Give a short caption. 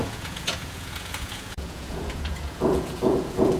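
Hammering from renovation work in a flat upstairs.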